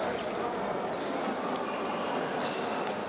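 Table tennis balls clicking on tables and paddles in quick, overlapping rallies from many tables at once, over a steady background of many voices.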